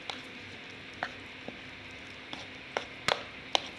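Steel spoon stirring maida and water into a crumbly jalebi batter in a bowl: scattered, irregular clicks and taps of the spoon against the bowl over a faint steady hiss.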